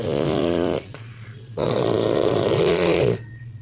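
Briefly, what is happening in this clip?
Snoring.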